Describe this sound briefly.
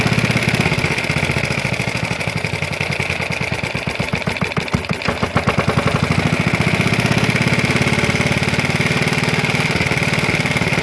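Vintage Johnson Iron Horse single-cylinder air-cooled engine running steadily as its carburetor is adjusted.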